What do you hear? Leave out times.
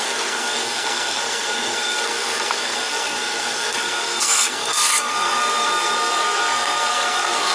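Steady machine hum under scattered light clicks and knocks of small hinges and screws being fitted and driven by hand with a screwdriver.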